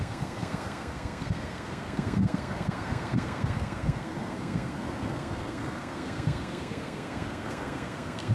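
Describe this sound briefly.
Wind buffeting the microphone in irregular low gusts.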